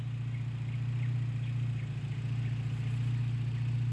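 Turbocharged Mitsubishi Lancer's engine idling steadily and evenly, with a strong low hum.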